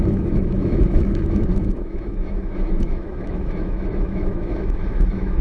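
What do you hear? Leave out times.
Bicycle rolling along a trail, heard through a handlebar-mounted camera: steady tyre rumble and vibration noise with wind on the microphone.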